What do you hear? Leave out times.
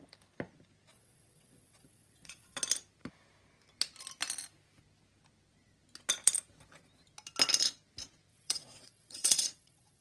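Hard plastic model-kit parts being snipped off their sprue and handled: irregular sharp clicks, snaps and short plastic clatters, with parts set down on a cutting mat.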